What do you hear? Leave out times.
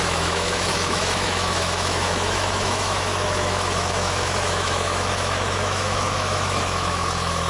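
Swaraj 744 FE tractor's three-cylinder diesel engine running steadily.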